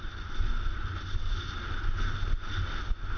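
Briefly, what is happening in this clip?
Mountain bike descending a rough gravel trail at speed: tyres and frame rattling and knocking over the ground, with heavy wind buffeting on the camera microphone and a steady high whir.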